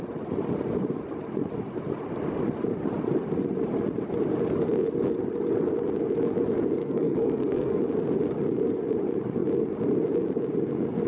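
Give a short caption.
Wind buffeting the microphone of a camera riding on a moving vehicle: a steady, loud, dull rumble.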